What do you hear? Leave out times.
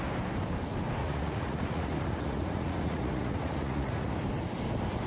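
Wind rushing over the microphone of a BMW GS motorcycle while riding, with the bike's engine running steadily underneath.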